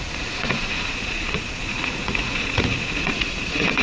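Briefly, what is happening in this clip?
Aquarium air bubbler.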